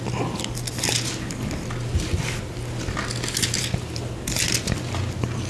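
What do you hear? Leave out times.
Bible pages being leafed through, faint thin-paper rustles coming in short irregular bursts, while a steady low hum runs underneath.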